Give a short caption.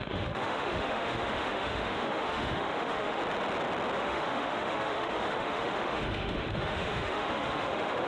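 Loud, steady rushing noise from an FPV plane's onboard audio in flight, wind buffeting the microphone, with no clear motor tone.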